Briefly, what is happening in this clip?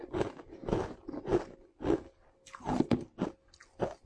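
Crisp crunching and chewing of chunks of ice coated in green powder, bitten close to the microphone.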